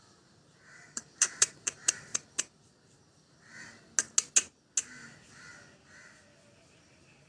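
Short harsh animal calls, with two quick runs of sharp clicks: about eight in a row between a half and two and a half seconds in, and three or four more a little past the middle.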